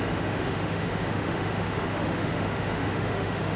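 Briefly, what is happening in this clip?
A steady low machine drone with a rushing noise over it, as molten steel pours into a sand mould and the gases from the mould burn off in flames.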